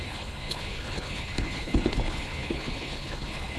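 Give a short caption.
Handheld electric heat gun blowing steadily while it warms vinyl wrap film.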